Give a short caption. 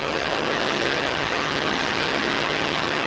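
Passenger trains rolling through a station: coaches and an electric locomotive passing, with the clickety-clack of wheels over rail joints and points. The sound grows louder and sharper.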